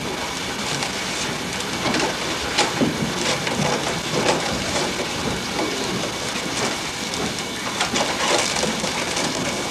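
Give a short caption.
Dry black ash splints rustling, scraping and clicking as they are handled and woven into a basket.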